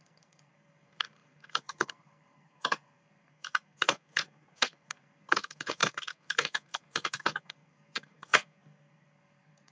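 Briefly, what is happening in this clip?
Computer keyboard typing in irregular bursts of keystrokes with pauses between.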